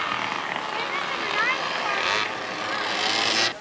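Small two-stroke gas engines of quarter-scale radio-controlled race cars buzzing steadily, with faint voices mixed in. The sound cuts off abruptly near the end.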